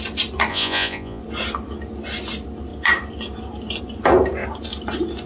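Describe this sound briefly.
Close-up eating sounds.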